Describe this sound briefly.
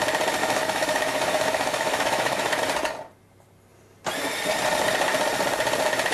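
Braun Multiquick 5 food processor motor running steadily as it blends a thick pumpkin and sour-cream pie filling.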